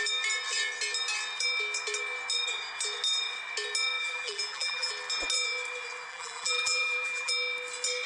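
Bells worn by the sheep clanking irregularly as the flock moves, several bells of different pitch ringing over one another.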